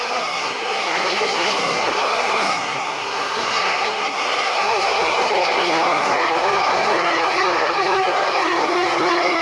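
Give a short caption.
Jet engines of an Airbus A330 airliner taxiing at low power.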